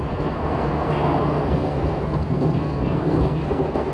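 Running sound inside a JR 415 series 1500-subseries electric train's motor car, MoHa 415-1501, at speed: the MT54 traction motors humming under the steady rumble of wheels on rail.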